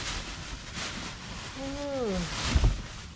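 Thin plastic bag crinkling and rustling as gloved hands dig into it and pull out something wrapped inside. A brief vocal sound comes about one and a half seconds in, and a low thump a second later.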